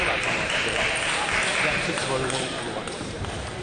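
Close rustle of a cloth towel rubbing across a face during the first couple of seconds, over a babble of voices in a large hall with scattered table tennis ball bounces.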